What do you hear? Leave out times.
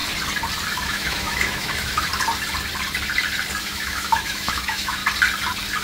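Aquarium water trickling and splashing steadily with small irregular drips and bubbles, over a low steady hum.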